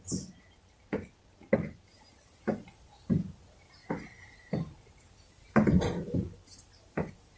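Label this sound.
footsteps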